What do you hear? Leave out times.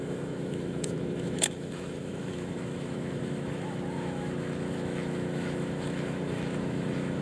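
A steady low motor drone throughout.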